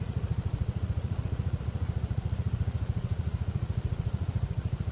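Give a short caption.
Motorcycle engine idling steadily while the bike stands still.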